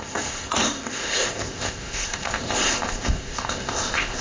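Plastic back cover of an Asus ProArt PA246Q monitor pressed onto its housing, clipping on: one sharp snap just under a second in, then lighter clicks and plastic rubbing as the hands press along the edges.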